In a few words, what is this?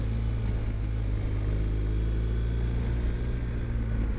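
motorcycle engine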